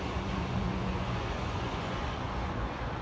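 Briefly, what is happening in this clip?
Steady low rumbling background noise with a faint hum, unchanging throughout.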